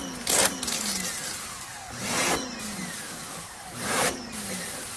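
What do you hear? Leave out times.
Pressure washer rinsing soap off a motorcycle.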